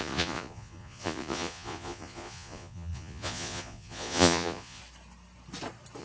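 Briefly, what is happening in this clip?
Objects being moved about and knocked together while someone rummages through a pile of stuff in a small room, with scrapes and irregular sharp knocks.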